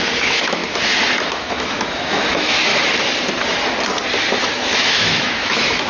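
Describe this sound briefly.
Irregular scraping and clicking of hard plastic, with a few knocks, as a screwdriver and gloved hands work loose the plastic motor gearbox of a children's electric ride-on buggy.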